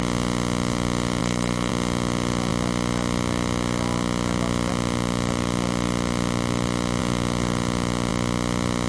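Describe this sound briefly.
A steady, unchanging electrical hum made of many tones at once, the same for the whole time.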